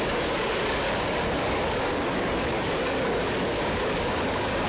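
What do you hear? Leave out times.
Freight train cars, mostly tank cars, rolling past close by: the steady, loud rolling noise of steel wheels on the rails.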